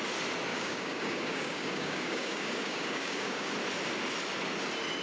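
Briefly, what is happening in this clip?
New York City subway train running past through an underground station, a loud, steady noise of wheels on rail.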